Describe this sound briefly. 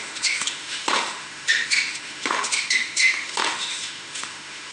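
A tennis rally on a hard court.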